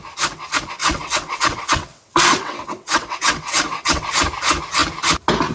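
Chef's knife cutting peeled apple into thin matchstick strips on a plastic cutting board: quick, steady strokes, several a second, each a crisp crunch and tap on the board. One stroke about two seconds in is louder, and the cutting stops near the end.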